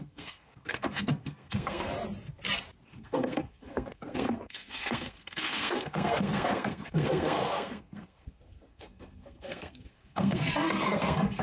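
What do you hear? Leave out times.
Close-up handling of office and storage organizers: items knocked and set down on shelves, slid into place and clicked into plastic and metal holders, in short uneven bursts with brief pauses.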